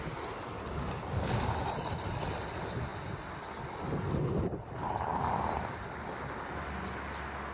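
Wind buffeting the microphone, over a low rumble of diesel machinery, with louder gusts about one and a half seconds in and again past the middle.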